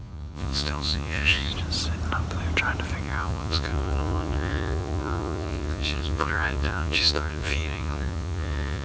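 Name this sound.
whisper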